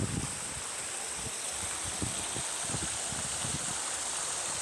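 Plaza fountain jets splashing into a stone pool: a steady rush of falling water, with scattered low thumps underneath.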